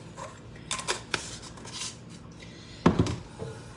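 An adobo seasoning shaker shaken over raw chicken, a few quick shakes about a second in, then a single louder knock about three seconds in as a container is put down on the counter.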